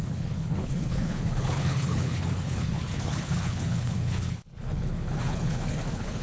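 Sportfishing boat's engine running in a steady low drone, with water and wind noise over it. The sound drops out for an instant about four and a half seconds in.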